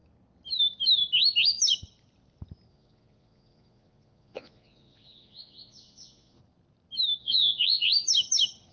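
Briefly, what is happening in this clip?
Papa-capim seedeater (Sporophila) singing.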